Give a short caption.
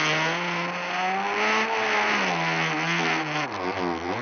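Arrow Shark RC boat's motor running hard.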